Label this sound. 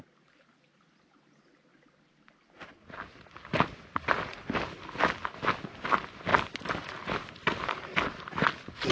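footsteps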